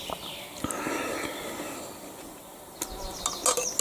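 A fly buzzing close by for a second or two, then a few sharp clicks and taps near the end. Birds chirp faintly.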